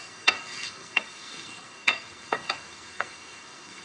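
Wooden spatula stirring chicken pieces in a metal frying pan, knocking and scraping against the pan several times at irregular intervals over a faint sizzle of chicken frying in butter.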